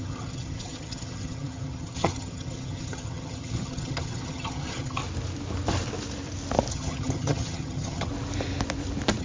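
Soft, scattered scraping, crumbling and ticking of dry potting soil and the rustle of dry garlic leaves as a small hand shovel digs around a plant in a planter box, over a steady low hum. A few sharper clicks stand out, the last just before the end.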